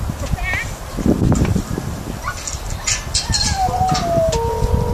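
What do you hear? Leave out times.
Sheep bleating.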